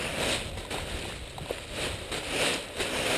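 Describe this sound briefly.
Wind rushing over a moving camera's microphone in irregular gusts, mixed with handling noise.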